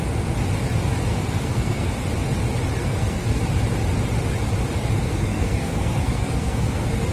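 Steady rushing noise in an airliner cockpit flying through rain: air and rain streaming over the windshield, with a low engine hum beneath. It cuts off suddenly near the end.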